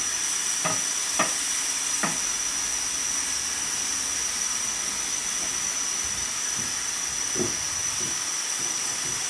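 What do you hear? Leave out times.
Steam hissing steadily from the standing LMS Royal Scot class 4-6-0 steam locomotive 46100, with a thin high whistling tone in the hiss and a few sharp metallic clicks.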